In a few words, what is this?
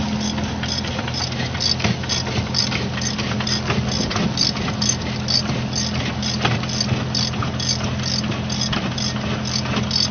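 ratchet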